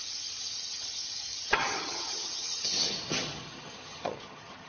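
Steady loud hiss of a cartoning machine's vacuum system running, switched on to pick up the cartons. It dies away about three seconds in. A sharp knock comes a little before that, and a few light clicks follow from cartons being handled at the feeder magazine.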